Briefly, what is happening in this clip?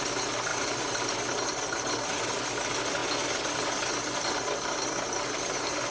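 Drill press running with a sanding drum in its chuck, the drum's abrasive sleeve steadily grinding against the edge of a wooden template held against it: a steady motor hum under a dense rasp of sanding.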